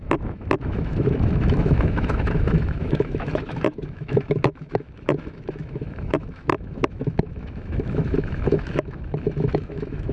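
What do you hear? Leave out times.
Downhill mountain bike ridden fast over a rough dirt trail, heard from an onboard action camera: wind buffeting the microphone over a steady rumble of tyres on dirt. Frequent sharp clacks and rattles come as the bike hits bumps.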